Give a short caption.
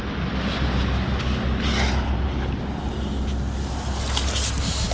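Wind buffeting the microphone over surf and water.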